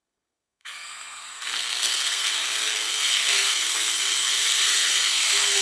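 Milwaukee M18 Fuel cordless metal-cutting circular saw starting up about half a second in, then cutting through a steel pipe, getting louder once the blade bites into the metal and running steadily.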